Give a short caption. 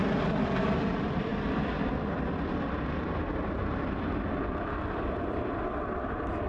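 Boeing 727's three JT8D turbofan engines at high power as the jet passes and climbs away.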